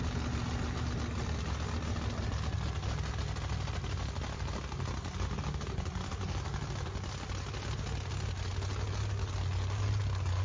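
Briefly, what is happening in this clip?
Supercharged V8 of a sand dragster idling loud and steady through open, unmuffled header pipes.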